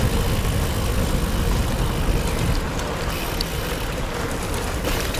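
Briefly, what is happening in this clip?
Low steady rumble of a bicycle being ridden over a wooden-plank footbridge, with wind on the microphone and tyres rolling on the boards.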